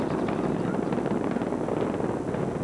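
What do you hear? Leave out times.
Space Shuttle Challenger's solid rocket boosters and main engines in ascent: a steady, loud rumble full of crackling.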